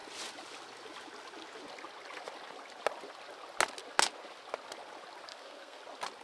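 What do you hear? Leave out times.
Water running and trickling steadily.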